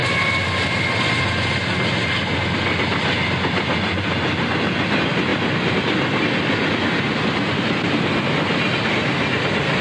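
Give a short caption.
Conrail diesel-electric freight locomotives approaching and passing, their engines running with a low steady note that grows louder.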